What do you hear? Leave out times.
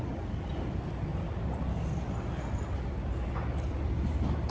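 Steady low rumble of open food-court background noise, with a few faint light clicks of chopsticks and a spoon against a bowl.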